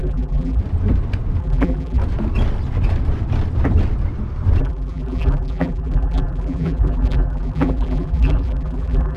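Converted bus motorhome driving, heard from inside the cab: a steady low engine and road rumble with frequent short knocks and rattles.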